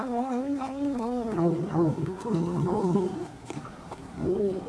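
Domestic cat making murmuring vocal sounds while it eats wet food: one long wavering call, then a run of shorter calls, and a brief one near the end.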